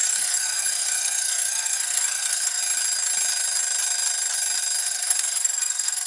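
Mechanical alarm clock bell ringing continuously, its hammer rattling rapidly against the bell at a steady level.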